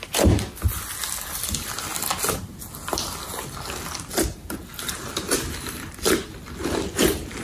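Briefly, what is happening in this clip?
Glossy slime being folded, squeezed and stretched by hand together with foam beads and clay: wet sticky squishing with irregular sharp pops and crackles.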